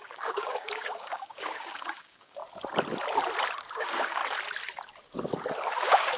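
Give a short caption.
Double-bladed kayak paddle strokes in calm water.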